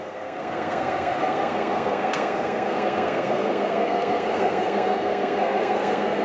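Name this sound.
RC truck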